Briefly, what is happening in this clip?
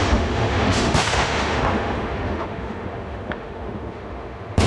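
Aerial firework shells bursting overhead.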